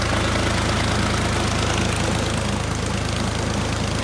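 Diesel engine running steadily at a fast idle, with an even low exhaust beat; it has just been started and is puffing black smoke while it warms up.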